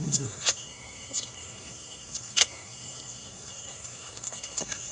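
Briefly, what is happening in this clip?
Steady, high-pitched chorus of night insects, several pitches trilling together, with a few sharp clicks over it.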